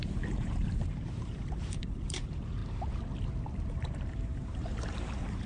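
Wind rumbling on the microphone, with two sharp clicks about two seconds in and a faint steady whine for a second or two after that.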